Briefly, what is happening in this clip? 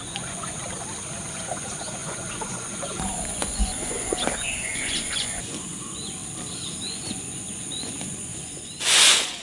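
Rural ambience of insects trilling steadily and scattered bird calls.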